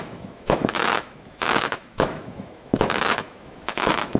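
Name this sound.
fireworks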